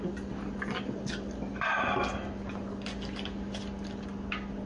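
A single short, loud cry about two seconds in, over a steady low hum.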